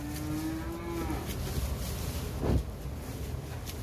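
A calf moos once, a single call of about a second and a half, then a short thump follows about a second later.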